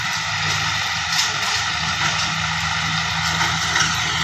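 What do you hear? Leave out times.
Mahindra Arjun combine harvester harvesting paddy: its diesel engine runs steadily under load with the cutting and threshing gear working, the sound growing gradually louder as the machine comes closer.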